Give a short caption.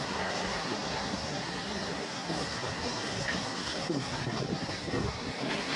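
EMU local train running at speed, heard from onboard: a steady rumble of wheels on rail with rushing air, and irregular clicks as the wheels cross rail joints.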